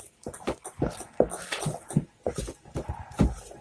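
A metal spoon stirring a wet egg batter in a plastic bowl: soft, irregular clicks and scrapes against the bowl's side, several a second.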